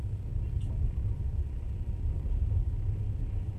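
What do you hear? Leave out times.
Steady low rumble of a long-distance passenger train rolling slowly, heard from inside the carriage.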